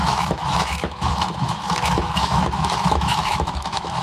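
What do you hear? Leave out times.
Iced green tea milk being mixed in a lidded plastic cup, most likely by a motorised shaker base: a steady, loud mechanical whirring with ice rattling and clicking against the cup.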